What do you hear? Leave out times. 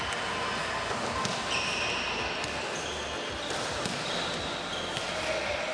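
Volleyballs being hit and bouncing on an indoor court floor, with short sneaker squeaks, echoing in a large sports hall.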